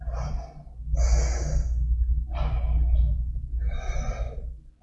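A woman holding a yoga standing pose breathing audibly, about five slow breaths in and out, each a soft rush of air, over a steady low hum.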